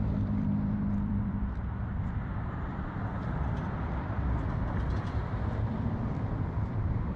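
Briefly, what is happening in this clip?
Street traffic: motor vehicles passing.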